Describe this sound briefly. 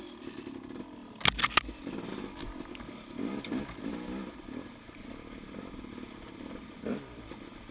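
Dirt bike engine running at trail speed, its note rising and falling with the throttle, with sharp knocks and clatter from the bike over rough ground.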